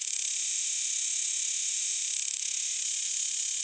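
A chorus of periodical cicadas singing: a steady, high-pitched buzzing drone that holds even throughout.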